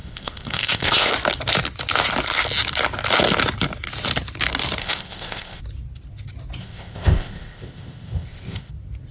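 Foil wrapper of a baseball card pack being torn open and crinkled by hand, a dense crackling rustle that stops about five and a half seconds in, leaving only a few faint soft taps.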